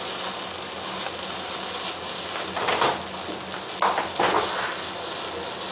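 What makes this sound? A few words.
burning matches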